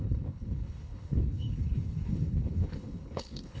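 Wind buffeting the microphone outdoors, a steady low rumble, with a single faint click about three and a half seconds in.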